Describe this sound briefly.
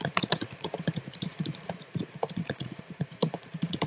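Typing on a computer keyboard: a quick, uneven run of key clicks as a sentence is typed.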